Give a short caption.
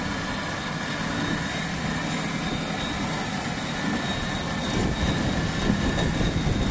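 Chain-and-slat firewood conveyor running: its drive chain and slats clatter steadily over the sprockets over a steady motor hum.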